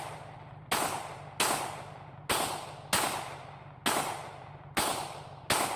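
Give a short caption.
A .40-calibre pistol being fired in strings.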